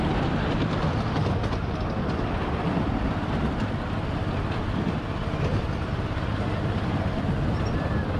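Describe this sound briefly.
Miniature ride-on railway train running along the track, heard from aboard: a steady rumble of the wheels on the rails.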